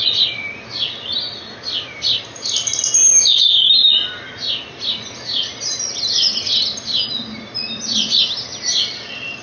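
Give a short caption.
Dawn chorus: many songbirds singing at once, their songs and calls overlapping throughout, including a fast, evenly pulsed trill.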